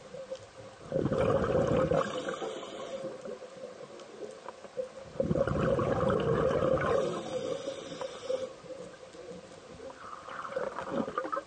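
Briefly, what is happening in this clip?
Scuba diver breathing through a regulator under water.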